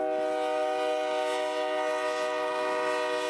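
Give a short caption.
Horn of a GE C40-8 diesel locomotive sounding three blasts.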